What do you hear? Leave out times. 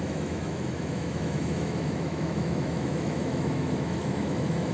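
Big diesel engines of a Hitachi EX2500 mining excavator and a Komatsu HD785 haul truck running steadily during loading.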